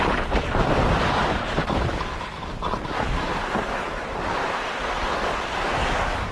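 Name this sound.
wind noise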